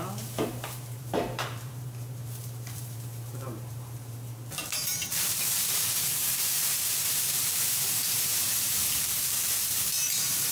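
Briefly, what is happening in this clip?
Teppanyaki shakers being flipped and knocked against each other and tapped in a juggling routine: irregular sharp clacks, a few with a short ringing, over a steady low hum.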